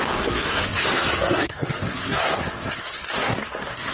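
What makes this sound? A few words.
water splash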